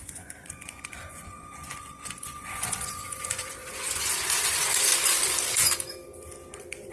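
Small electric motor and gears of a battery-powered Lego locomotive whirring faintly, with light plastic clicks from the train and track; one sharper click comes a little before the end.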